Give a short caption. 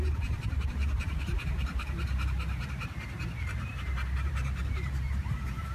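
Young Rottweiler panting in quick, even breaths.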